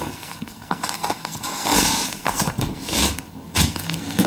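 Cardboard vinyl-record mailer being opened by hand: irregular tearing, scraping and rustling of cardboard and paper, with small clicks between.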